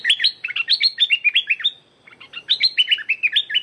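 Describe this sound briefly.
Stripe-throated bulbul singing in short bursts of rapid, bubbling chatter.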